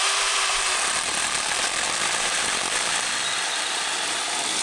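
Milwaukee M12 Fuel Hatchet battery-powered mini chainsaw with a 6-inch bar running steadily at full speed as it cuts through a dead cedar limb, then stopping near the end.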